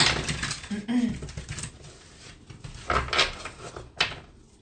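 A tarot deck being shuffled and handled, in several rustling bursts, with a sharp tap about four seconds in.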